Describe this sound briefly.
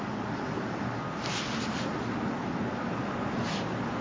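Hobby knife blade scoring and trimming masking tape on a painted surface.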